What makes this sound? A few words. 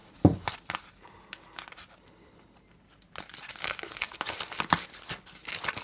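plastic wrap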